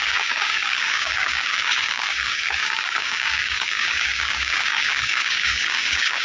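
Heavy rain falling, a dense steady patter of many fine drop ticks.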